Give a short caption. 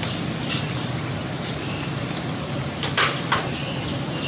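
Steady high-pitched insect drone, like crickets, holding one unbroken tone, over a low outdoor hum.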